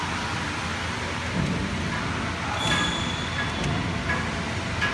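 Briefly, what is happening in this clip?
Steady workshop background noise.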